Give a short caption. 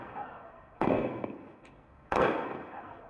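Powerhouse Fireworks 'Shazam' 16-shot cake firing shot after shot.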